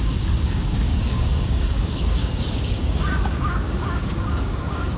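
Outdoor ambience: a steady low rumble, with a bird calling faintly a few times in the second half.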